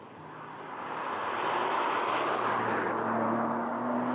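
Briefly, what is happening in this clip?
A 2021 Ford Puma ST with a 1.5-litre turbo petrol engine driving past at speed.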